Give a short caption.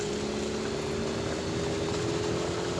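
Car engine and tyre noise heard from inside the moving vehicle.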